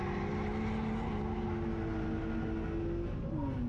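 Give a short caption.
BMW E30's M50B25 non-VANOS straight-six engine being driven hard in a drift, revs rising and falling over and over, with the tyres skidding and squealing, heard from on board.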